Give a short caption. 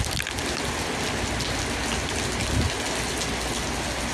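Heavy hurricane rain with wind as the back eyewall of Hurricane Maria nears: a steady hiss of rain.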